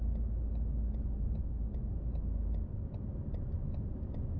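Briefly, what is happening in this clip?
Truck running down the road, heard inside the cab: a steady low engine and road rumble.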